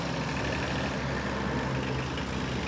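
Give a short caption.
Kubota L2050 compact tractor's diesel engine running as the tractor is driven, its pitch stepping up and down several times with the throttle.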